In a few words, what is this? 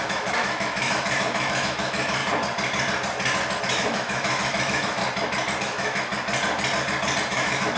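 motorcycle engine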